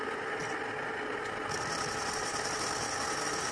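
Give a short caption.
Metal lathe running: a few clicks.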